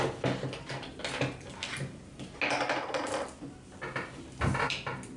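Wheat crackers snapped by hand, the pieces dropping into a plastic mixing bowl, while a sugar-sprinkle shaker rattles over it: a run of irregular sharp snaps and clatters.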